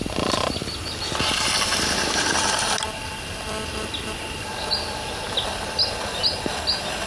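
Rustling and crackling in dry brush, with one sharp click about two and a half seconds in. After that a small bird gives a run of short, high chirps, about two a second.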